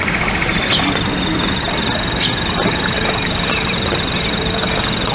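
Steady outdoor background hiss with a few faint, scattered taps.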